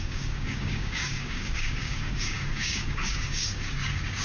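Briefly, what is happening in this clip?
Chalk pastel scratching faintly across the painting surface in short, repeated strokes.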